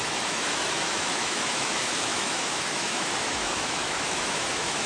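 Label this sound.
storm wind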